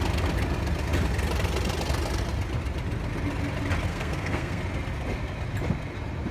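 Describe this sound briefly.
Class 37 diesel locomotive.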